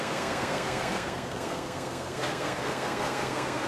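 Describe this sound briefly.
Snare drums played with the bare hands, rubbed or rolled on the heads, giving a dense, steady hiss-like rustle.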